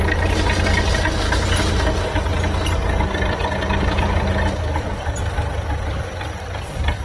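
Belarus 825 tractor's diesel engine running under load as it pulls a trailer, with a steady low hum that grows fainter from about four and a half seconds in as the tractor moves away.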